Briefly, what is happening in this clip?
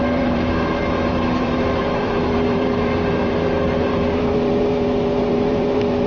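CNC router running as it machines a board: a steady machine drone with a constant whine.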